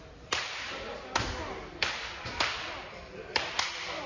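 Martial-arts belts lashing people's backs in a belt-promotion gauntlet: about six sharp whip-like cracks at an irregular pace, two of them close together near the end.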